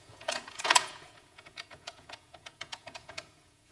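Corded telephone handset lifted with a clatter about a second in, then a quick run of light clicks as a number is dialled.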